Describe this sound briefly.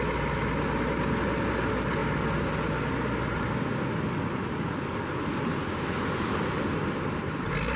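Farm tractor's diesel engine running steadily under load during a beach boat launch.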